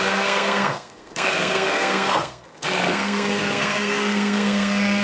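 Hand-held immersion blender motor running with a steady hum as its blade purées a pot of stewed zucchini, carrot and onion into a smooth mass. It cuts out briefly about a second in and again a little before the three-second mark, then runs on.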